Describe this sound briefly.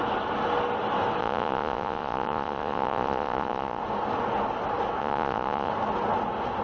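Steady road noise of a car driving at highway speed, heard inside the cabin: tyre and engine drone with a faint steady hum running under it.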